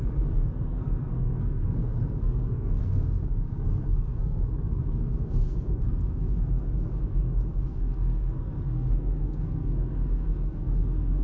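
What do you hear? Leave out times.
Steady low road and engine rumble of a 2024 Audi A3 Sportback with its 1.5 TFSI four-cylinder turbo petrol engine, driving along.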